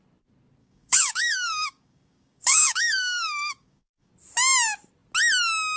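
A series of high-pitched squeaks, each sliding up and then down in pitch, about four in all with short silences between, the last one held longer.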